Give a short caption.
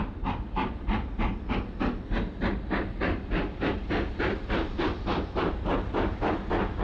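Four-cylinder GWR King class steam locomotive No. 6023 King Edward II working a train, its exhaust beating in a steady rhythm over hissing steam. The beats grow louder as it approaches.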